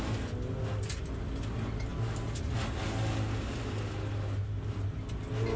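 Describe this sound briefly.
Toyota 86 (ZN6) 2.0-litre FA20 flat-four engine heard from inside the cabin.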